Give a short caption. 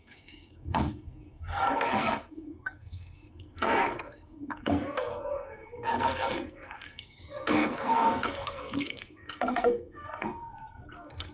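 A steel ladle stirring sugar into hot milk with vermicelli and nuts in a pan: irregular sloshing swishes of the liquid, with scrapes and a few clinks of the ladle against the pan.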